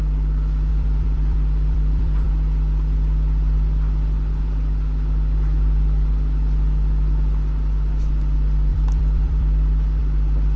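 Steady low hum with a hiss above it and a few faint clicks.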